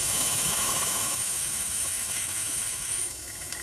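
Steam and condensate hissing out of an open drain cock on a steam pump's steam chest, clearing water from the chest before the pump is started. The hiss stops abruptly about three seconds in as the cock is shut, followed by a small click.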